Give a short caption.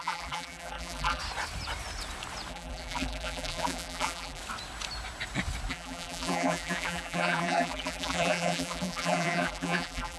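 Dogs vocalizing as they play together, sound coming in irregular bursts.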